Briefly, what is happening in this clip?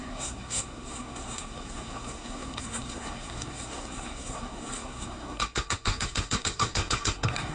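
Silicone spatula scraping flour and dough around a stainless steel stand-mixer bowl, soft scrapes and light ticks.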